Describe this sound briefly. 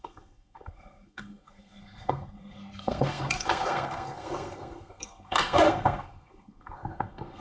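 Small metal clicks and clinks of a screwdriver and wire terminals being handled.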